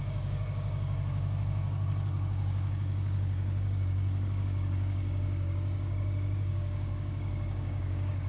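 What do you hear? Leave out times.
Honda CB1100's air-cooled inline-four engine idling steadily.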